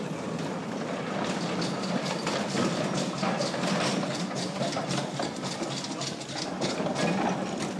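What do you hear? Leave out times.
Miniature steam traction engine running along a cobbled yard.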